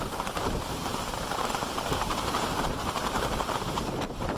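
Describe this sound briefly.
Strong gusting wind buffeting the microphone: a loud, steady noise that swells and eases with the gusts.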